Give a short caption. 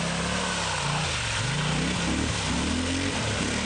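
ATV engine revving up and dropping back again and again as the quad is ridden through a mud hole, with splashing of muddy water as it throws up spray.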